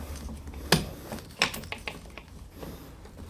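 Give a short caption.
Hand work on a Yamaha NMAX 125's right handlebar: scattered, irregular plastic clicks and taps as a heated grip and the right switch housing are handled and fitted.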